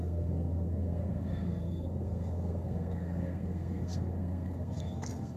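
Steady low rumble of a motor vehicle engine running close by, swelling slightly and then easing. A couple of faint rustles of book pages being turned near the end.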